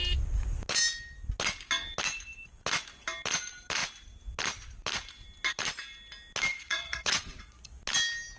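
A string of about twenty pistol shots fired at an uneven pace, with quick pairs and short pauses between them. Several shots are followed by a brief metallic ring, as from steel targets being hit.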